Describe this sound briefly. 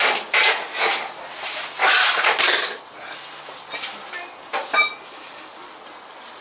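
Irregular metallic clanking and rattling as hand tools and steel parts are picked up and handled.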